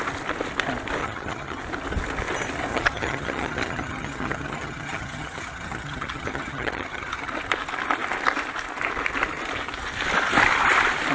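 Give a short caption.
Bicycle riding over a bumpy dirt forest track strewn with fallen leaves: a steady rolling, rushing noise from the tyres, broken by many small clicks, knocks and rattles from the bumps.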